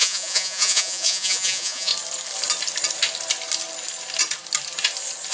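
Egg frying in hot olive oil in a skillet, sizzling and crackling with many small pops as the oil is spooned over it to baste it.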